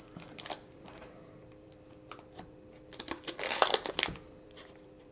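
Foil trading-card pack wrapper crinkling as it is handled and pulled open, faint at first with a denser run of crackling about two and a half to four seconds in.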